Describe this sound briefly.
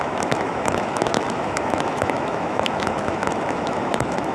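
Steady rush of the flooded Waimakariri River.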